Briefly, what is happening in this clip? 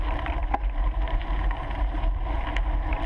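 Mountain bike rolling over a gravel track, heard from a camera mounted on the bike: a steady rush of wind on the microphone with a low rumble, over a constant patter of small ticks and rattles from the tyres on gravel.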